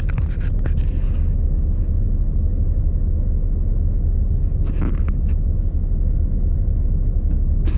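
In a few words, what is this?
truck engine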